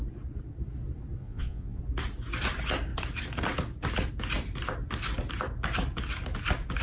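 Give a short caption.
Tarot cards being shuffled and slid against each other by hand.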